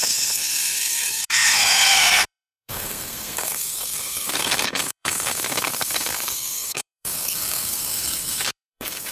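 Battery-powered electric chainsaw running and cutting through a cherry log: a high motor whine over the hiss of the chain in the wood, the pitch shifting as it bites. The sound breaks off abruptly a few times.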